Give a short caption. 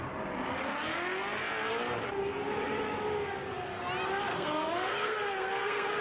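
Formula Drift cars drifting: high-revving engines rise and fall in pitch again and again as the throttle is worked, with tires squealing and skidding.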